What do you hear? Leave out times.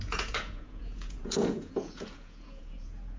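Metal hand tools clinking and knocking against the RC truck's small steering parts and the wooden table.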